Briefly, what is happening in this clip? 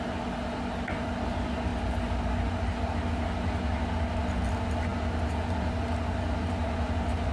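Steady low mechanical hum.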